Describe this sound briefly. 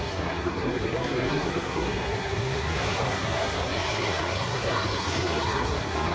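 Steady mechanical drone of a carnival swing ride running.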